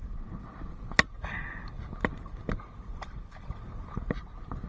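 Scattered sharp clicks and knocks of gear and footing on rough volcanic boulders, about half a dozen spread irregularly, over a low rumble of wind on the microphone.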